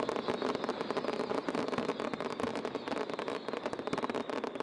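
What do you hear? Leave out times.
Aerial firework shells bursting in rapid succession: a continuous stream of pops and crackling.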